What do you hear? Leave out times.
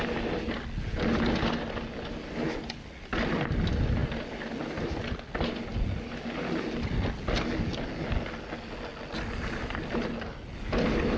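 Mountain bike rolling fast down a dirt trail: tyres on dirt and gravel, with wind buffeting the mic and a few sharp knocks and rattles from the bike over bumps.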